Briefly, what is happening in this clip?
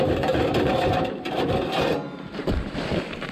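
Metal clinking and clanking as a folding box-type wood stove is taken apart and packed: many short, irregular knocks and rattles of its metal panels and parts.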